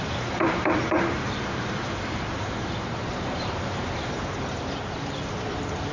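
Three quick, sharp knocks about half a second in, each a quarter second apart with a short hollow ring, over a faint steady room hum.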